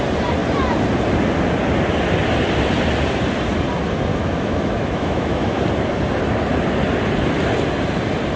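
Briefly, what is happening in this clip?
Ocean surf breaking and washing up a sandy beach, a steady, unbroken rush of waves with no separate crashes.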